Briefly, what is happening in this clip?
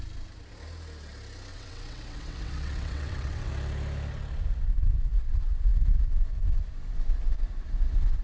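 Small van's engine running steadily at idle.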